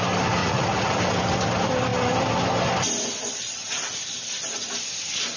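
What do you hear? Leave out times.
Shop machinery running with a steady low hum under a hiss of air.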